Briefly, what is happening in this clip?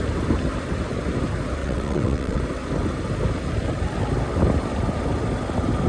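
Yamaha motorcycle cruising steadily at about 40 km/h: engine running at a steady pace, under heavy rush of wind and road noise on the microphone.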